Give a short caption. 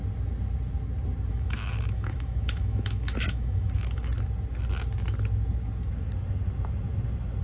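Steady low rumble of the Sunrise Seto sleeper train running, heard from inside the compartment.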